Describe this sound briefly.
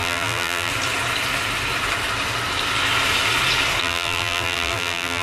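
Minced-meat seekh kababs shallow-frying in a little oil in a nonstick pan.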